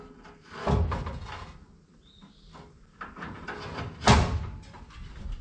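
Knocks and clatter of car parts being handled and fitted, with one sharp knock a little after four seconds in.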